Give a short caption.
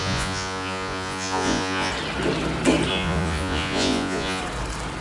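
Chicken wings deep-frying in hot oil: a steady crackle and sizzle of bubbling oil, with a few sharper pops and clinks as a wire skimmer lifts the pieces out of the pan.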